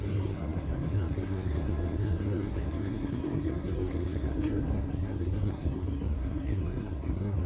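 Cairo Metro Line 1 Alstom 1981-stock (5700 series) train in motion, heard from inside the passenger car: a steady, loud rumble of wheels on rail with light clatter. A faint humming tone runs through the middle and fades about four and a half seconds in.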